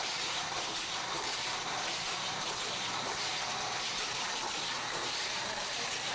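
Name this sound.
toy race track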